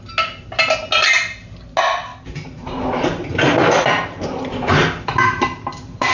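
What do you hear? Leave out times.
Metal cans and dishes clattering and knocking on a kitchen counter.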